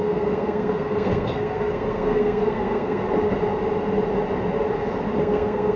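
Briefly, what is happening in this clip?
Shin-Keisei electric commuter train running on its rails, heard from inside the front car.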